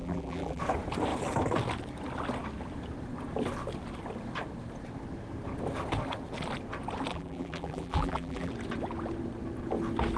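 Water rushing along a sailboat's hull with wind on the microphone, broken by a few sharp clicks and knocks, about a second in, around five and a half and seven and a half seconds in, and near the end.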